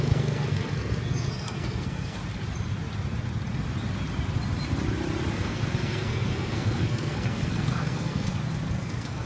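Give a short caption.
Street traffic.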